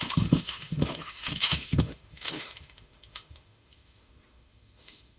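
Thin clear plastic wrapper crinkling and rustling as a tiny fries-shaped eraser is worked out of it. It dies down after about two and a half seconds to a few faint clicks.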